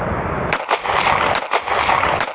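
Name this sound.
pistol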